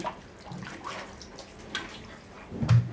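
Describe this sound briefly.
Shallow floodwater on a floor splashing in short, irregular splashes.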